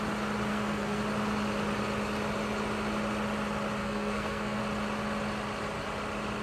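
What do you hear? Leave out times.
John Deere tractor's diesel engine running at a steady speed while the tractor manoeuvres and reverses with a hedge cutter mounted, giving a constant drone.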